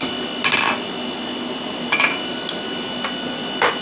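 A few light metallic clinks and knocks, two of them ringing briefly: a forging hammer set down on the anvil face, and tongs holding a hot hook blank shifting against the steel.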